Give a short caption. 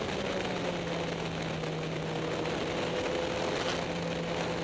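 Caterham SP/300.R race car at speed on track, heard onboard from the open cockpit: a loud, steady rush of engine and wind noise.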